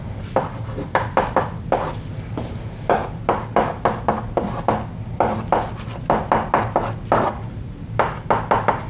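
Chalk writing on a blackboard: a busy, uneven run of sharp taps and short scrapes as symbols are written, over a low steady room hum.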